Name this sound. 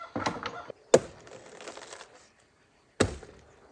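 chopping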